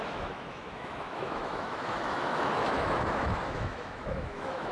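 Small sea waves washing up onto a sandy beach, the surf swelling to a peak about three seconds in and easing off, with wind rumbling on the microphone.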